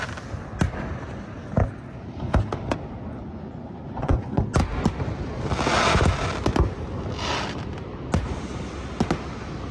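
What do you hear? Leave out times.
Aerial fireworks shells of a professional display bursting in an irregular barrage of sharp bangs.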